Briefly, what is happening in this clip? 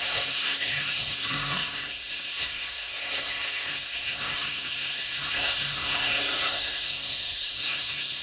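Handheld 300 W pulsed laser cleaner ablating dirt from a steel wheel rim: a loud, steady, high whine under a low buzz.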